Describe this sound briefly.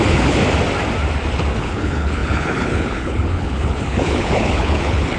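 Small sea waves washing up onto a sandy beach.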